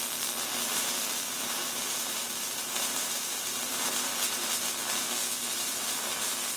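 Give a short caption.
MIG welding arc running steadily on a steel lap joint, a continuous crackle as the gun works along the seam in small overlapping circles.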